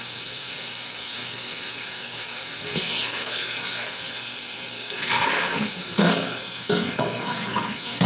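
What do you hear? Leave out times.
Kitchen faucet running steadily into the sink, with a few knocks and clatters of a pan.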